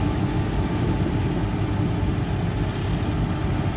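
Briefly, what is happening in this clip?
New Holland TC5050 combine harvester running steadily, its engine and machinery droning without a break.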